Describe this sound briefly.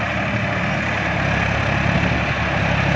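John Deere 5310 tractor's three-cylinder diesel engine running steadily under load while its Shaktiman rotavator churns through flooded paddy mud and water.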